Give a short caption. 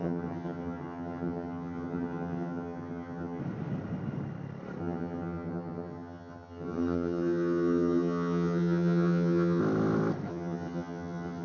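Faired sport motorcycle being ridden.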